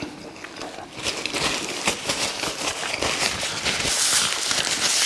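Paper napkin rustling and crinkling close up as it is rubbed over the face and mouth, with many quick crackly clicks. The rubbing is loudest and hissiest a little past the middle.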